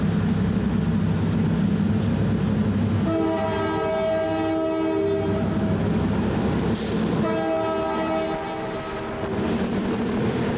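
Back-to-back EMD MP15AC diesel locomotives running past at close range. Their horn sounds two chords, a long one starting about three seconds in and a shorter one about seven seconds in. Near the end the ore jenny hopper cars roll by with a clatter of wheels on rail.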